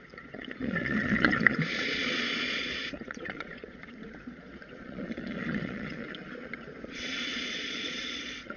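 Scuba diver breathing through a regulator underwater: bubbling, rumbling exhalations alternating with two hissing inhalations, each about a second and a half long. The first exhalation, about half a second in, is the loudest.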